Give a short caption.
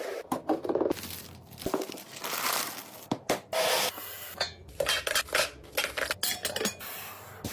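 Containers and packaging being handled and set down in quick succession for restocking: irregular knocks and clicks with scraping and rubbing between them.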